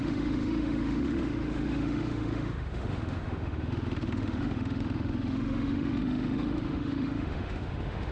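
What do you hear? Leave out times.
Crossfire Cross X 250 SE dirt bike's engine running at a steady throttle while riding over a rocky dirt track.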